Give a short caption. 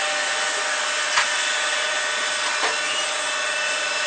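Container crane machinery running: a steady mechanical whine of several even tones over a hiss, with faint clicks and knocks now and then.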